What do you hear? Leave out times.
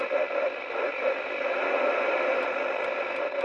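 CB radio receiver on FM putting out steady static hiss through its speaker, with faint wavering traces under the noise and no clear voice.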